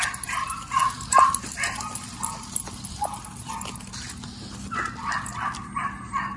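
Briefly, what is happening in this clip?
A dog barking and yipping in repeated short bursts, over a steady low hum.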